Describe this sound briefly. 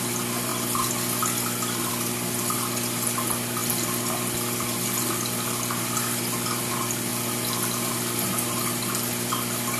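Steady trickling and splashing of water circulating through a saltwater reef aquarium, over a constant low hum from its pumps.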